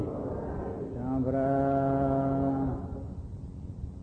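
Male voice of a Burmese Buddhist monk chanting a recitation: a phrase dies away at the start, then one long note is held steady for nearly two seconds and ends, leaving a quieter last second.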